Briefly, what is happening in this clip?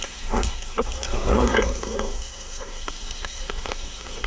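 Underwater sound picked up by a spearfisher's camera.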